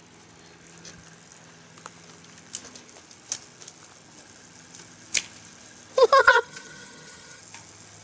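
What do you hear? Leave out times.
Bicycle wheel spun by hand with pine cones wedged in its spokes, giving a few scattered sharp clicks and ticks.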